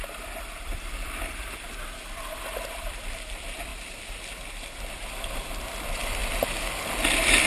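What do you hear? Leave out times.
Skis or a snowboard sliding and scraping on packed snow, with air rushing past, as a rider descends a run; heard from a camera worn by the rider.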